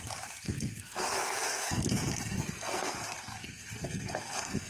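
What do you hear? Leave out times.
Water running through a homemade highbanker's hopper and sluice, with gravel and stones rattling and clattering as they are fed in and washed down.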